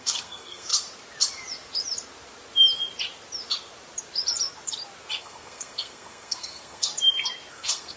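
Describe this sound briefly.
Several wild woodland birds calling: many short, sharp chirps.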